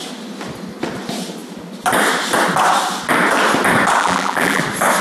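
Table tennis rally: the ball clicking off paddles and the table, a few scattered hits, then a fast rally from about two seconds in at roughly four hits a second.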